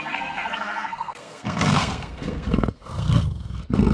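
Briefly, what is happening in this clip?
A flock of sheep bleating, many voices overlapping.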